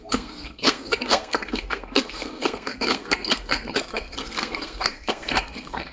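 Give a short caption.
Close-miked wet chewing and slurping of a juicy lamb dumpling and bread, with dense mouth clicks and smacks and louder wet bursts now and then.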